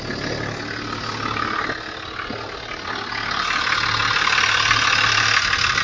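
A 4WD truck's engine idling steadily with a low hum. A hiss grows louder about halfway through.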